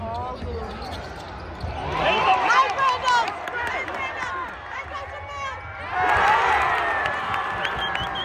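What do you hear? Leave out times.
Basketball game sounds in an arena: a ball dribbled on the hardwood court amid players' and spectators' shouts.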